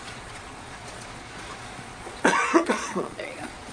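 A person coughs in a short, loud burst about two and a half seconds in, followed briefly by softer voice sounds. Before it there is only faint room tone.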